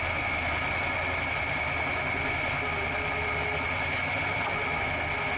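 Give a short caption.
Drag race car's engine idling, heard from inside its caged cabin.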